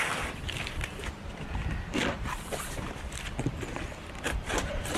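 Cardboard box being opened by hand: rustling of the flaps and plastic packing, with one sharp knock about two seconds in and a few lighter clicks near the end. Wind rumbles on the microphone underneath.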